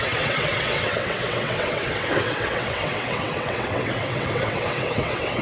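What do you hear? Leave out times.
Rice sizzling and hissing as it fries in hot ghee with onions and peas in an aluminium pressure cooker, the sizzle slowly quietening.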